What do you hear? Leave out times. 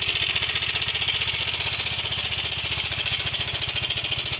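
Yamaha Mio M3 125 scooter engine idling steadily with a rough, harsh mechanical noise: the fault being diagnosed.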